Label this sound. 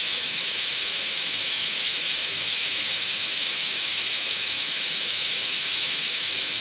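faucet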